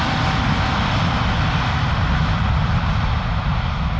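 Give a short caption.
Airbus A350-941's Rolls-Royce Trent XWB turbofans running at take-off power as the airliner rolls away down the runway.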